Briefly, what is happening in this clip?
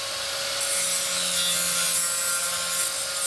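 Corded angle grinder grinding down the heads of steel bolts to round them off, a steady motor whine under a harsh hiss of abrasive on metal.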